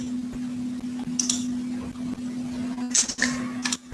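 A few faint, short computer clicks, some in quick pairs, over a low steady hum that stops about four seconds in.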